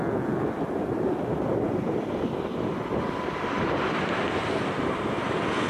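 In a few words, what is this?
engine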